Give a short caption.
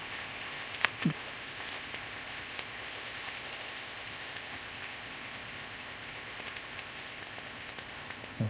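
Steady rain falling, an even hiss.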